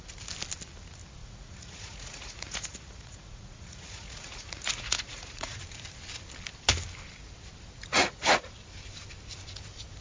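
Bare feet and hands rustling and crunching through dry leaf litter and brush while searching the ground for a stone, with a sharp knock about six and a half seconds in and two short, louder crunches just after.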